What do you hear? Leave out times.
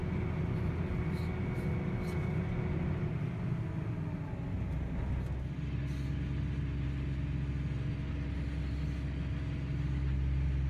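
Farm machinery engines droning while chopping silage, heard from inside a cab.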